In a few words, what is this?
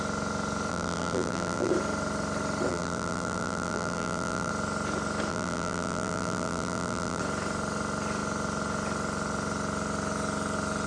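motor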